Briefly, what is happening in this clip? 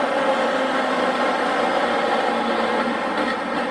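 A DB Schenker Class 60 diesel locomotive's engine runs steadily with a many-toned hum as the locomotive moves along the track.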